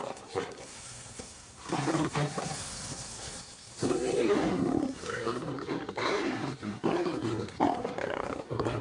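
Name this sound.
lion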